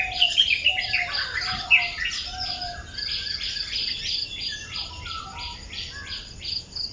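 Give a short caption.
Birds chirping in rapid repeated series over a steady, high-pitched insect trill like crickets.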